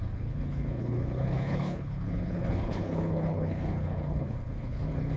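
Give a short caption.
Mercedes-AMG C63 Black Series 6.2-litre V8, heard inside the cabin, pulling through the gears: its note climbs and falls again and again.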